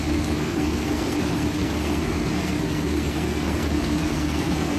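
Steady rain falling, an even hiss, with a low steady hum underneath.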